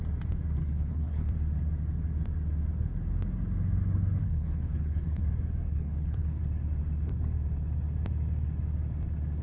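Pickup truck's engine heard from inside the cab as a steady low rumble while the truck rolls slowly at low speed, swelling slightly about four seconds in.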